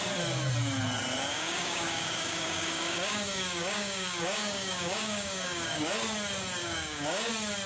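Drag-racing motorcycle engine being blipped repeatedly while held stationary before launch, its pitch swooping up and falling back over and over. From about three seconds in the blips come quicker, roughly every two-thirds of a second.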